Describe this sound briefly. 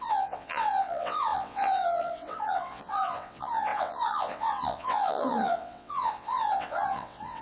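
Young Giant Schnauzer puppy whimpering and squeaking as it feeds from a bottle: many short, high calls that fall in pitch, coming in quick succession.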